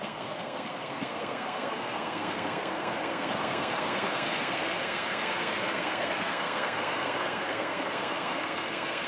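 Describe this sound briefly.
Northern Class 156 diesel multiple units running through stations: a steady, building rumble.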